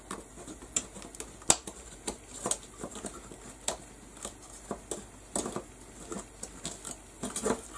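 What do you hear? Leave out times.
Hands fitting small painted craft pieces into a birdcage frame: irregular small clicks, taps and rustling as the pieces are pushed into place.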